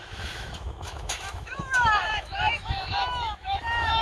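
Distant, high-pitched shouts and calls from players on the field, starting about halfway through, over a steady low rumble.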